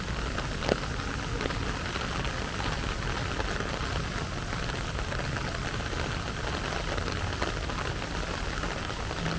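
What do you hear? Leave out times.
Steady rain falling.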